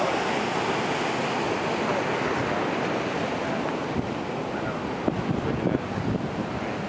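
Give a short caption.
Ocean surf breaking and washing over the reef, a steady rushing noise, with wind buffeting the microphone.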